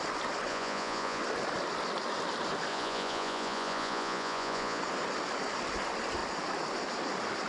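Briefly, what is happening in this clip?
River water flowing steadily over a riverbed, an even, unbroken rush.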